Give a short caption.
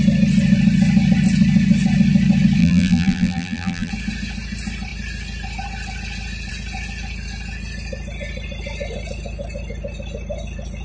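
Isuzu Elf's 4HF1 diesel engine idling steadily, kept running for the brake bleeding.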